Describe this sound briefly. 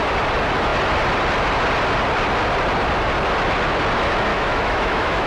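Steady applause from a packed assembly hall, heard through the hiss of an old newsreel soundtrack.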